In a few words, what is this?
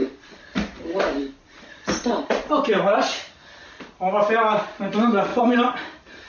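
footsteps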